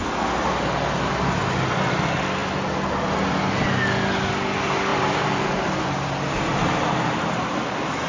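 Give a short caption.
Jet engines of a Boeing 737-800 (BBJ2) running as the airliner taxis.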